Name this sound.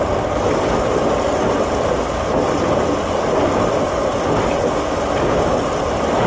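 washing machine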